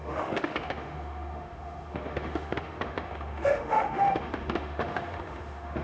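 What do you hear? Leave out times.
Distant fireworks display: a steady run of sharp pops and crackles from bursting shells and crackling stars.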